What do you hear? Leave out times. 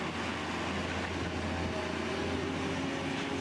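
Diesel engines of a Volvo crawler excavator and an articulated dump truck running steadily. The excavator's engine note rises and falls with load as it digs and swings its bucket.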